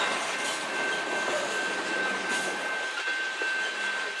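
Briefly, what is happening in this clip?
Long freight train's cars rolling slowly past, steel wheels on rail with a steady high-pitched squeal and scattered clanks.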